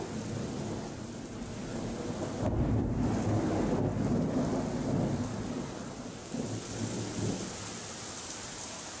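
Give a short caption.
Steady rain hissing through a thunderstorm.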